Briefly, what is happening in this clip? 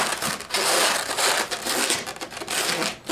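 Inflated latex 260 modelling balloons rubbing against each other and against the hands as a bubble is twisted and locked into a fold twist. The rubbing comes and goes in uneven stretches with short pauses.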